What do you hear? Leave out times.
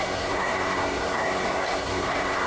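Easy-Entry baby swing rocking with a sleeping infant.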